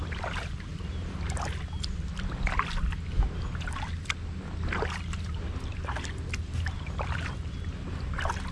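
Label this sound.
kayak paddle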